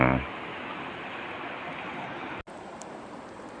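Steady rushing of a fast-flowing shallow river over rocks. About two and a half seconds in it cuts abruptly to a quieter stretch of the same steady flow.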